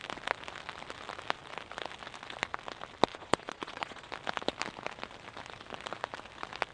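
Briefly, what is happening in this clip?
Rain on a tent.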